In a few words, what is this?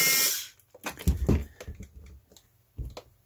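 electric screwdriver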